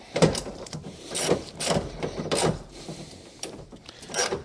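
Hand ratchet and socket clicking in short, irregular strokes as it loosens a bolt holding the power window regulator inside the car door.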